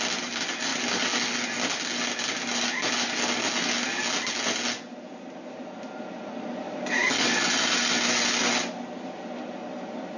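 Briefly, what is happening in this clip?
Wire-feed (MIG) welder laying beads on steel: a harsh, sputtering arc crackle in about seven separate runs.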